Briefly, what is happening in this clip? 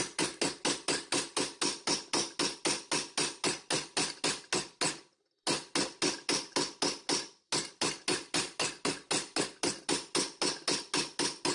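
Ball peen hammer striking a silverware spoon bowl laid face down on a steel rolling-mill texture die, hammer-texturing the die's pattern into the metal.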